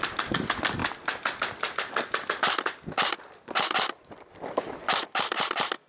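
Airsoft electric rifle firing on full auto, a rapid string of sharp clicks at about ten rounds a second: one long run, then several short bursts.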